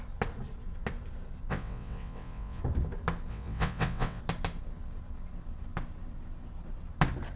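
Chalk writing on a blackboard: faint, irregular taps and scratches as the chalk strokes letters, bunched together in the middle, with a sharper tap shortly before the end.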